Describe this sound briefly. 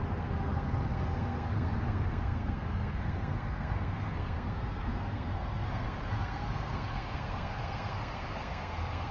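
A locomotive-hauled passenger train pulling into a station.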